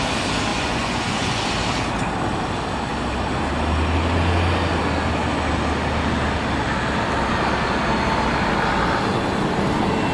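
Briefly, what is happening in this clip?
Street traffic noise with an open-top Boat heritage tram running past and away along the promenade tracks.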